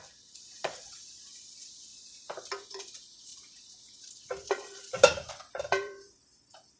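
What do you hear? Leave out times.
Metal spatula clinking, tapping and scraping against a frying pan and serving platter while bacon is dished up, several strikes ringing briefly.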